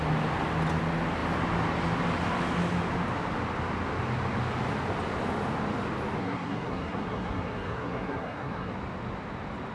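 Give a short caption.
A car driving past on the street.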